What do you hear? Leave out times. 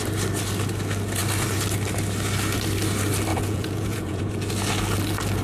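Damp charcoal-and-sand clumps crumbled by hand into a plastic tub of water and black slurry.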